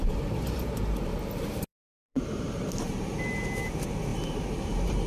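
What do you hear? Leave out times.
Car interior noise with the engine running while the car is in reverse.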